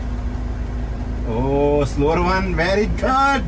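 A car engine idling steadily with a low rumble and hum. About halfway through, a voice calls out in a few long, drawn-out phrases over it.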